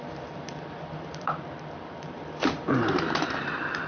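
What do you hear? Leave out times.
Thin aluminium-backed leather skin being peeled from a Polaroid SX-70 and handled.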